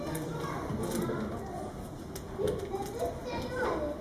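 Background chatter of several people's voices, children among them, with a few light clicks.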